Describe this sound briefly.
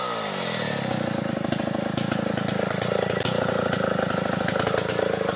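Stihl 070 large two-stroke chainsaw cutting through a felled log.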